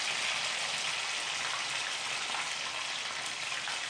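Battered squid pieces frying in hot sunflower oil in a frying pan: a steady, dense sizzle with scattered small pops, easing slightly toward the end.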